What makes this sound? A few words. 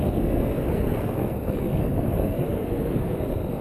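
wind noise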